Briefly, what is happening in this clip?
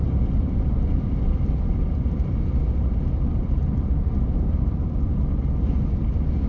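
Steady in-cabin road noise of a car driving on a wet road: a constant low rumble from the engine and tyres.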